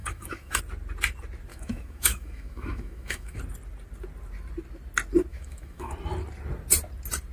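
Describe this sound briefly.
Close-up chewing and lip-smacking of a person eating by hand.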